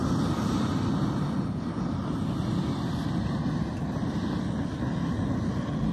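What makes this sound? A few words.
camp stove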